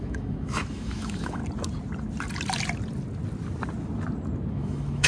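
Shallow stream water trickling over rocks, with small splashes and drips as a toy car is lifted out of the water. A sharp click about four and a half seconds in, the plastic toy car being set down in the basket among the others.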